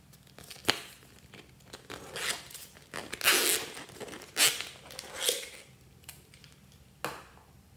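A zippered cylindrical pencil case being handled and unzipped: a sharp click about half a second in, then several short rasping runs of the zipper, and another click near the end.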